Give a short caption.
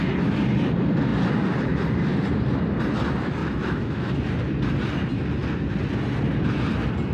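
TCDD DE 24000-class diesel locomotive horn.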